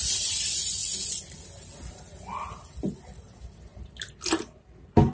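Water poured from a plastic bottle into a steel bowl of dry lentils and rice, splashing loudly for about a second and a half, then running on much more quietly. A few short sharp clicks near the end.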